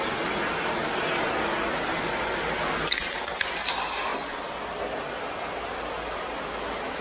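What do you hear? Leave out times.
Heavy rain falling, a steady even hiss.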